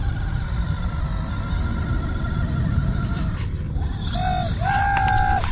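Electric motors of radio-controlled construction models whining: a faint steady whine for the first few seconds, then two short, louder whines that start and stop sharply near the end, over a low rumble.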